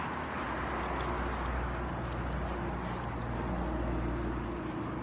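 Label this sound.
background noise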